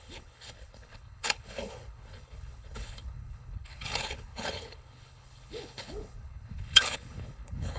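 Irregular scraping and knocking, with one sharp knock about six and a half seconds in, over a low steady rumble.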